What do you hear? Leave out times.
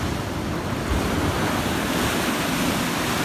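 Sea surf breaking and washing up a sandy beach: a continuous rush of foaming water that swells and eases as each wave breaks.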